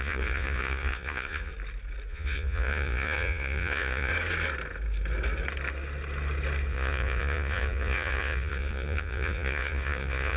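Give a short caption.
Manco Helix 150 go-kart's 150cc engine running under way, heard close up from on board.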